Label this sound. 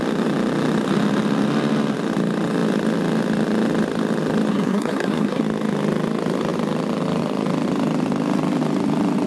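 model aircraft engine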